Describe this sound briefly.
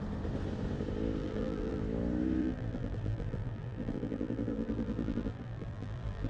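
Dirt bike engine under way, revving up and easing off again and again as the throttle is worked, over a constant low rumble.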